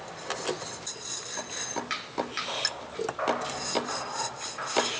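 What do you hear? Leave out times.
Aluminium moka pot parts being rinsed by hand.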